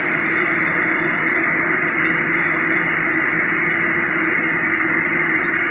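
Steady background hum and hiss, like a running machine, with one faint click about two seconds in.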